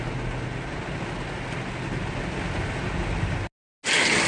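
Vehicle engine idling with a steady low hum inside the cabin while heavy rain pours over the windshield. After a brief cut near the end, heavy rain falling outside, an even hiss.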